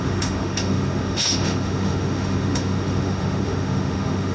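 A few light clicks and one short scrape as hand tools are handled on a workbench, the scrape about one and a half seconds in being the loudest, over a steady low hum.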